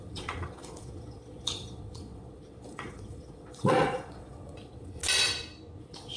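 A person eating close to the microphone: scattered soft, wet chewing and mouth clicks, with a louder, deeper mouth sound about four seconds in and a sharp click just after five seconds.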